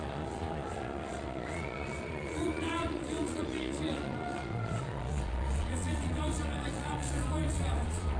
erstaunlich diletantischet konzertbeginn der deutsch amerikanischen freundschaft (daf) auf der c/o pop 2008
soundmap nrw:
social ambiences, topographic field recordings